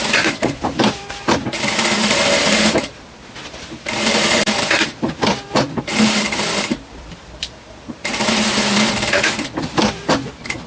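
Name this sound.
sewing machine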